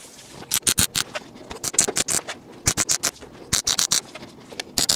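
MIG welder tack-welding small steel tabs onto sheet metal, with five short bursts of arc crackle about a second apart.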